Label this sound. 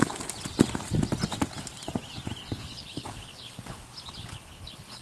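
horse hooves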